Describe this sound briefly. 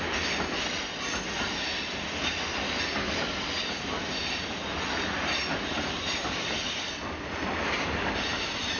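A long rake of bogie hopper wagons rolls past steadily on curved track. Its wheels squeal with a thin high ringing and clatter over the rail joints in a continuous noise.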